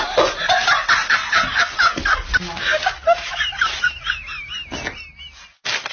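A hen clucking in a fast run of short calls, with a wavering, drawn-out note about two-thirds of the way through. Paper banknotes are being flicked as they are counted.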